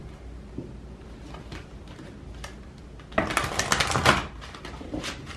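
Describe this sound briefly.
A deck of oracle cards being shuffled by hand.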